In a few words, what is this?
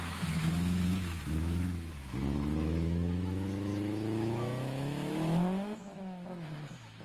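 rally car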